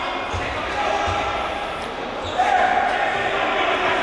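A handball bouncing on a wooden sports-hall floor, a few low knocks in the first half, with players' distant calls in a large hall.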